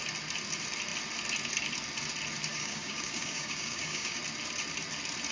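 Small balls in a volcano lamp's water tank tapping on the tank's base as they settle, a faint continuous patter of tiny clicks over a low steady hum.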